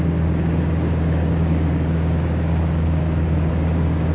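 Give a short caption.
Piston engine and propeller of a light high-wing airplane droning steadily in flight, heard loud from inside the cabin.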